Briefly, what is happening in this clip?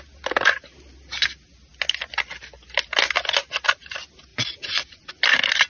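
Nail-art tools and materials being handled at close range: scattered clicks, taps and scrapes.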